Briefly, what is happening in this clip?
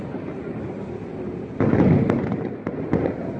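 Fireworks bursting in the distance.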